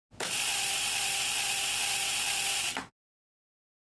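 A sharp mechanical click, then a steady whirring hiss with a faint hum in it for about two and a half seconds, cut off by a second click.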